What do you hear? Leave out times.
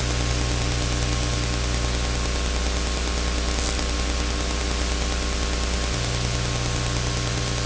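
Steady electrical mains hum with hiss and static, and no game sound: the recording's own noise floor.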